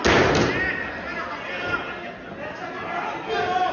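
Wrestlers' bodies slamming onto the wrestling ring's canvas with a loud slam a quarter second in and a second hit right after, followed by spectators shouting.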